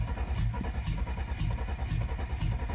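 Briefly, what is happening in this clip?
1992 Mercedes-Benz 300TE's straight-six engine cranking on the starter with a little throttle, firing unevenly but not catching.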